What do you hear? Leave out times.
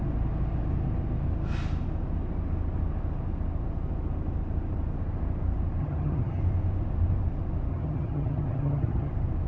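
Isuzu KK-LR233J1 city bus under way, heard from inside the cabin.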